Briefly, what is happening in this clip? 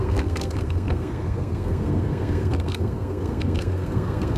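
Wind and road rush on the microphone of a camera mounted on a moving road bike at around 20–28 km/h, a steady low rumble with scattered small clicks and knocks.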